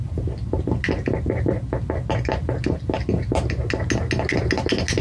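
Toothbrush stirred briskly in a drinking glass of foamy water, clicking against the glass in quick light taps, about five a second.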